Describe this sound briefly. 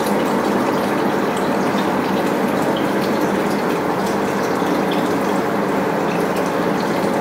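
Aquarium air stones bubbling steadily, air breaking at the water surface in a constant patter of small pops and drips, with a faint steady pump hum underneath.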